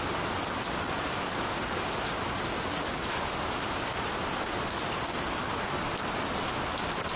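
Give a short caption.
Gentle rain falling steadily: an even hiss with scattered sharp ticks of individual drops hitting a surface.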